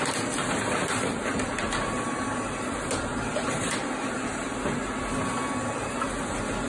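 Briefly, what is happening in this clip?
Eufy robot vacuum running on a hardwood floor, its motor and brushes giving a steady hum.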